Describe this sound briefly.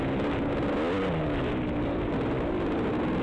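Dirt bike engine riding a forest singletrack, its pitch rising and falling over and over as the throttle is opened and closed. Loud and close throughout.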